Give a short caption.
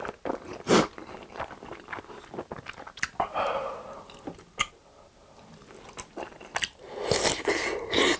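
Close-miked eating of carbonara Buldak instant noodles.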